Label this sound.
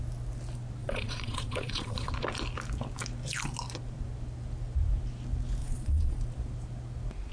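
chewing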